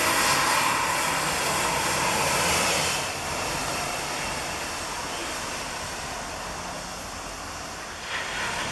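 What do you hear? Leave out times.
Boeing 737-800's CFM56-7B jet engines running at taxi power as the airliner taxis and turns on the runway.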